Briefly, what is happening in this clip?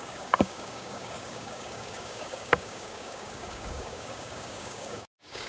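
Small stream running steadily, with a few short light knocks and taps from hands working a sheet of pasta dough on a wooden board.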